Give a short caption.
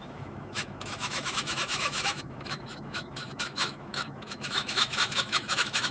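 Cocoa powder and flour being worked through a fine metal mesh sieve, a spoon scraping against the mesh.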